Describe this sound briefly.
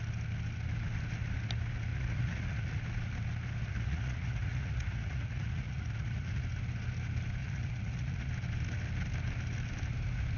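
Cruiser motorcycle engine running at a steady cruise on the open road.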